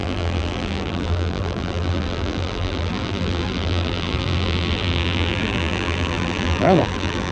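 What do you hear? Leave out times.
Steady rushing roar of water pouring through a dam's spillway gates.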